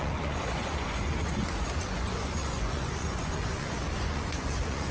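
Steady outdoor background noise: a low rumble of vehicle traffic with some wind on the microphone.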